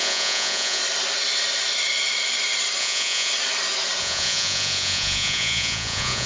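Steel knife blade ground against the abrasive belt of a G-15 knife grinder: a steady rasping hiss of metal on the running belt.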